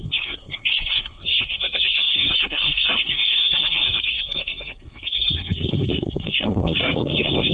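Young black storks at the nest giving hoarse, rasping calls as another stork arrives and lands beside them. About five and a half seconds in, a louder low rushing noise begins.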